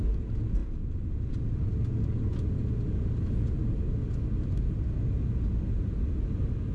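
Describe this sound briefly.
Cabin noise of a Boeing 717-200 during takeoff, rolling down the runway and lifting off: a steady low rumble from its rear-mounted Rolls-Royce BR715 turbofans at takeoff thrust, heard from a forward window seat, with a few faint clicks and rattles.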